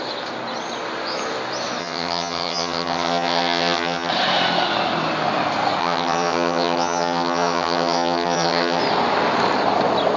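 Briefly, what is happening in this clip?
Street ambience.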